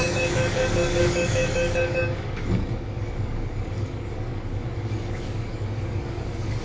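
Metro-train door-closing warning: a rapid run of evenly spaced beeps for about two and a half seconds, then a single thud as the doors shut. Under it all the car's steady low hum.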